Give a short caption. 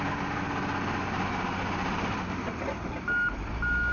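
Shantui SD22 crawler bulldozer's diesel engine working hard, revving up and down, with a high whine that dips and rises.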